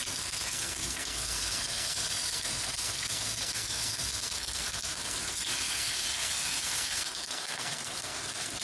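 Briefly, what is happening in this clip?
Minced-meat kebab skewers frying in hot olive oil in a non-stick pan: a steady crackling sizzle with many small pops.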